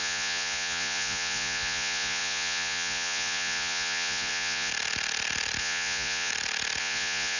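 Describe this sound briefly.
Brushed 12V cordless impact wrench (Nati EZT611) hammering continuously against a socket held fast by an adjustable wrench.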